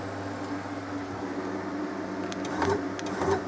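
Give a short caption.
Electric roof-lift motor of a Jayco pop-up camper running steadily, driving the threaded-rod cable lift to lower the roof, with scattered clicks and knocks from the mechanism.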